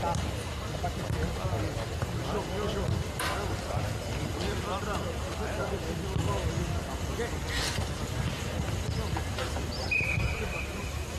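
Footballs being kicked on a grass training pitch: sharp thuds of boot on ball at irregular intervals, with distant players' voices calling in between.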